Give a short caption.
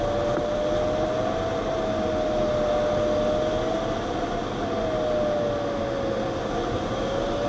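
Steady rush of air over a glider's cockpit canopy in flight, with the audio variometer's tone sliding slowly up and down in pitch.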